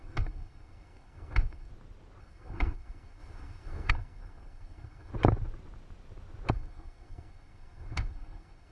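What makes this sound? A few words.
axe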